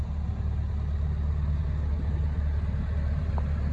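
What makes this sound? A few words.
excavator engine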